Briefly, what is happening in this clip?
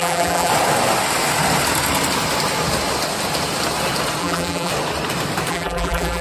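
O-scale model trains running on three-rail tinplate track: a steady rushing clatter of metal wheels on the rails, with a low motor hum.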